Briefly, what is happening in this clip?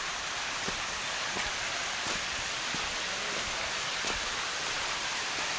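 Waterfall's rushing water: a steady, even hiss that grows slightly louder.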